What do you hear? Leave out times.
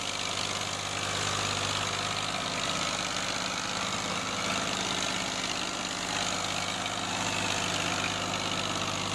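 Ghazi tractor's diesel engine running steadily while it drags a heavily loaded sugarcane trolley, the load heavy enough to lift the tractor's front wheels off the ground.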